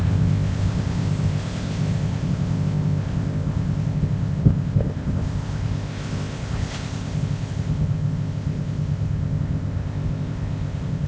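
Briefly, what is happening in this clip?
A large ship's bow pushing through the sea.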